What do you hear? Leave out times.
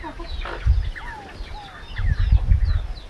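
Chickens clucking and calling while feeding, over many short, high chirps.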